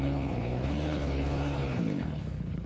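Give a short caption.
Enduro dirt bike engine revving up and down repeatedly in short blips, its pitch rising and falling several times.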